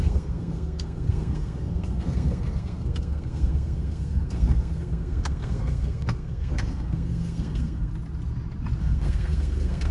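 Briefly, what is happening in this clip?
Low rumble and scattered knocks of a Toyota Hilux pickup being towed over rough, wet ground, heard from inside its cabin. One of its tyres has come off the rim.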